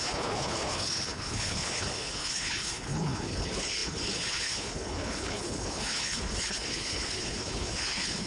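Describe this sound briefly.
Fire hose nozzle spraying a water jet onto smouldering debris: a steady rushing hiss that swells now and then, with steam rising off the hot material.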